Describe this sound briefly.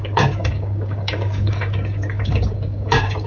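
Plastic ladle knocking and scraping against a stainless steel pot and the rim of a glass jar as hot marinated honey mushrooms are ladled into the jar: a handful of separate clinks.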